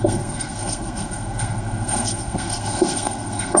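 Marker pen writing on a whiteboard: faint scratchy strokes with a few light clicks of the pen tip against the board.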